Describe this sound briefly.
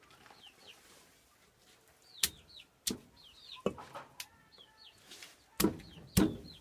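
Green jocotes being pounded with a stone hand pestle on a stone grinding slab.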